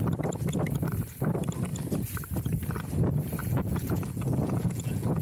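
Trek Session downhill mountain bike rattling over a rocky trail: a steady rumble of tyres on stone with dense, irregular knocks from the frame, chain and suspension.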